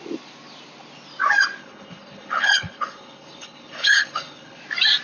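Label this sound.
puppy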